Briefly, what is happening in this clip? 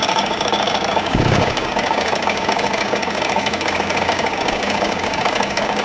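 Drill press running with its bit cutting into a metal washer held in a clamp jig.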